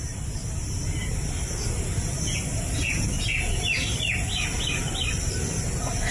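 A bird calling a quick run of short chirps, each falling in pitch, from about two and a half to five seconds in, over a steady high hiss and a low background rumble.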